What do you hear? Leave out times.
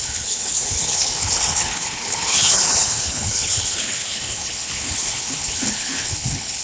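Axial Yeti RC truck's brushless motor and drivetrain whining as it drives across grass.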